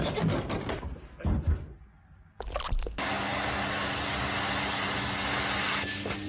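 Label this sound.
cat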